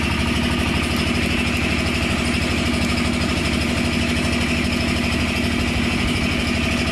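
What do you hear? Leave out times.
Steady, unbroken drone of a running engine or motor.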